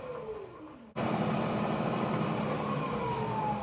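A Bridgeport Type 1 2 hp knee-mill spindle motor, run from a VFD, slows to a stop with a whine that falls in pitch. The sound breaks off abruptly just after a second, then returns running. About three seconds in it winds down again with another falling whine, as the VFD ramps the spindle down to change direction.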